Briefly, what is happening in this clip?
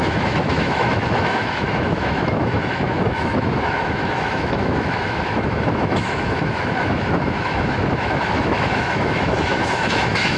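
Express passenger train running at speed, heard from aboard: a steady rush of wheels on rail and wind noise.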